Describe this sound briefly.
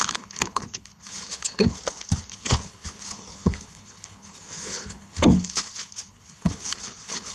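Helko Werk Tasmanian axe chopping into a log.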